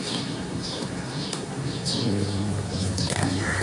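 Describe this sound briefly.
Dry multani mitti (Fuller's earth clay) crunched between the teeth.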